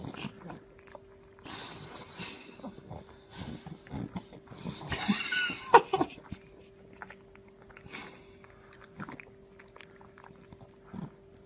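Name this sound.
dog chewing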